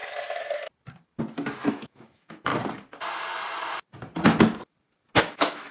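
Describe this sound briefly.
Handling sounds from unboxing a robot vacuum in short edited snippets with abrupt cuts: cardboard box flaps rustling and scraping, and plastic parts being clicked, tapped and set down.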